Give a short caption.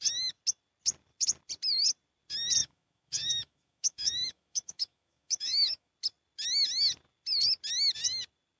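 A flock of olive-backed sunbirds (sogok ontong) calling together: rapid, high chirps that flick up and down in quick bursts.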